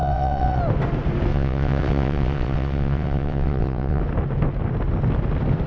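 Steel roller coaster train running at speed over its track, with heavy wind buffeting the on-board microphone. A rider's scream, held for about a second, at the start.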